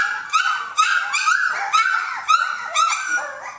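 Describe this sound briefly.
A litter of three-week-old Jamthund (Swedish Elkhound) puppies yelping and squealing in a constant chorus of many overlapping high-pitched cries as they crowd their mother to nurse.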